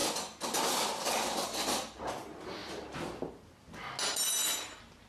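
Metal cutlery rattling as a kitchen drawer is rummaged for a spoon, then one sharp metallic clink with a short ring about three and a half seconds in.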